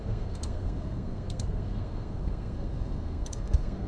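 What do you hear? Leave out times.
Computer mouse clicking.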